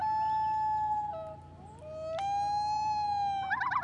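Common loon wailing: two long, clear calls, the first stepping up to a higher held note, followed near the end by the start of a warbling tremolo call.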